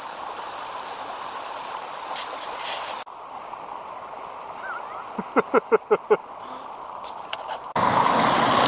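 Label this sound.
stream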